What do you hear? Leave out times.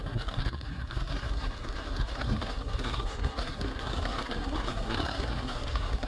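Rockrider XC50 mountain bike ridden fast over a rough, rutted dirt track: a continuous loud rumble of tyres on dirt and gravel, with the frame and parts rattling and clattering over the bumps.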